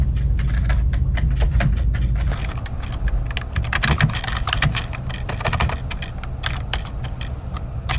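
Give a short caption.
Typing on a computer keyboard.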